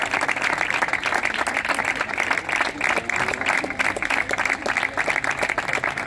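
A crowd of children and adults applauding, many hands clapping steadily.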